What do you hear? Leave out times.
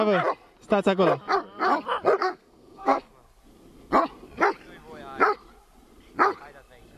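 Several large shepherd dogs barking over and over, their barks overlapping in quick runs.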